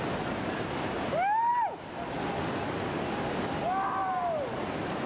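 Steady rushing of a big whitewater rapid at high water. Two short calls from onlookers, each rising then falling in pitch, come about a second in and again about three and a half seconds in.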